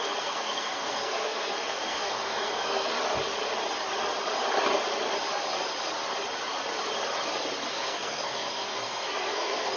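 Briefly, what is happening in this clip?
Dyson DC18 Slim upright vacuum cleaner running steadily: a constant motor whine over the rush of air.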